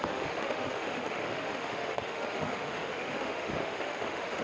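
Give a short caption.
Heavy rain pouring on broad banana leaves and plantation foliage, a dense, steady hiss.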